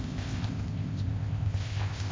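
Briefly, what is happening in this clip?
Steady low engine hum with wind on the microphone.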